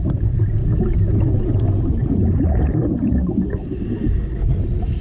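Scuba diver's exhaled bubbles from the regulator, a continuous low gurgling rumble heard underwater through the camera housing.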